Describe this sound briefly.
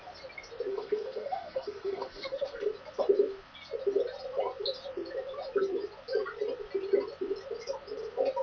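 Tap water running into a plugged bathroom sink as it fills.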